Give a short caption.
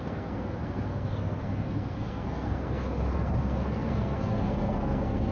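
Street ambience.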